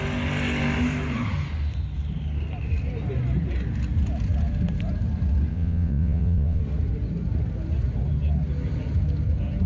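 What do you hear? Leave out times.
Low steady rumble of a car driving, heard from inside the cabin.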